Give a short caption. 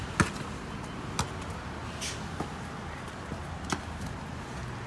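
Shop ambience: a steady low hum with indistinct voices in the background and scattered sharp clicks and knocks.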